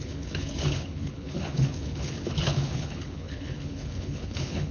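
Artificial pine greenery and a grapevine wreath rustling and crinkling as they are handled, with irregular soft crackles.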